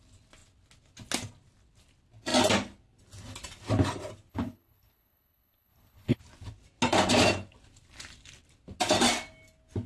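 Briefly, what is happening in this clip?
Meat cleaver chopping raw chicken into pieces on a plastic cutting board.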